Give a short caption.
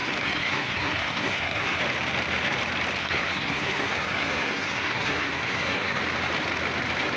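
Paper bag making machine running steadily: a dense, unbroken mechanical noise.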